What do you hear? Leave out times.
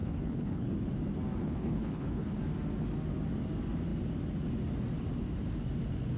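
Motorcycle riding at road speed, its engine running under a heavy, steady rush of wind noise.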